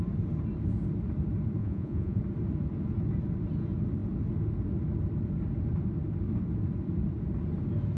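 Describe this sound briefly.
Cabin noise of a Boeing 737-800 at takeoff thrust, lifting off and climbing out: its CFM56-7B engines give a loud, steady low roar through the cabin, with a faint steady whine above it.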